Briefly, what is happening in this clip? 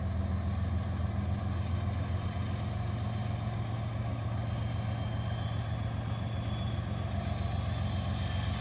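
Norfolk Southern GE diesel-electric locomotives at the head of a loaded coal train descending a grade, a steady low engine drone with higher steady tones above it, growing gradually louder as the locomotives approach.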